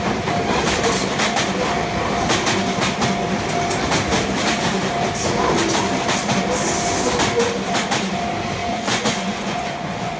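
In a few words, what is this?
level crossing and train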